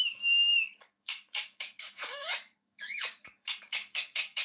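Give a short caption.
Male rose-ringed parakeet (Indian ringneck) calling in bursts: short level whistles alternate with fast chattering runs and a few sharply falling squawks, with brief pauses in between.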